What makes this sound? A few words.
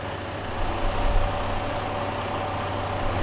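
lorry engine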